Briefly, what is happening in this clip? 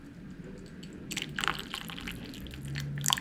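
Espresso pouring from an aluminium moka pot into a ceramic ramekin.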